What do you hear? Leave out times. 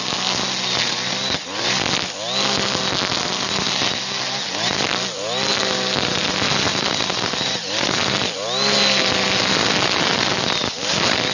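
Backpack brush cutter engine running at high revs while cutting grass. Its pitch repeatedly dips and climbs as the spinning head bites into the grass and clears it. The machine has just been serviced and runs with full power.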